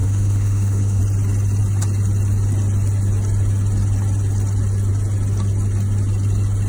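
Steady low hum with a faint hiss from running kitchen equipment, an electric salamander grill heating.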